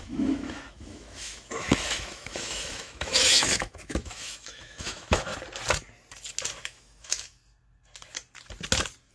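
Handling noise of trading cards in plastic holders being picked up and moved: a run of sharp clicks and rustles, with a louder scraping rustle about three and a half seconds in.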